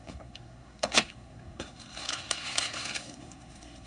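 A metal ball chain being picked up and handled: two sharp clicks about a second in, then about a second of rattling and crinkling.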